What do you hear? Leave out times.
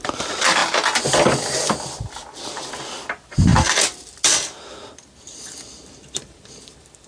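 Metal parts of a homemade lure retriever (wire and chain) being handled and worked on a bench.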